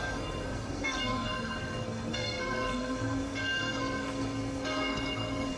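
Church bells ringing across the water, about one stroke every second and a quarter, each stroke ringing on until the next. Under them runs the steady low hum of the vaporetto water bus's engine.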